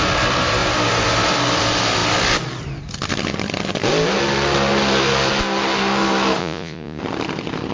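Supercharged nitro-burning engines of front-engine AA/Fuel dragsters running at high revs. The first stretch ends abruptly at a cut about two seconds in. About three and a half seconds in, an engine revs up, rising in pitch, holds, then falls away near the end.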